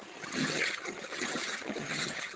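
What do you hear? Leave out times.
Shallow creek water splashing.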